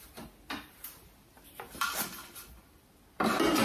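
Light plastic-on-metal clicks and knocks as the lid is put onto a Thermomix TM6's steel mixing bowl, with a louder clatter of sharp clicks near the end as it seats.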